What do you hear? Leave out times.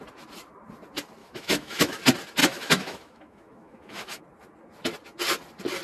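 Snow shovel blade scraping and scooping over packed snow in many short, irregular strokes, with a couple of brief lulls.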